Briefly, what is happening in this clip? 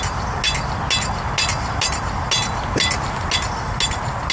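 Steady hammering.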